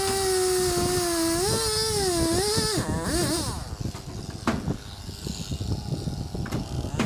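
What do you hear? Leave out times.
Chainsaw cutting a maple stump, its engine pitch sagging under load in the wood and rising again as it revs free.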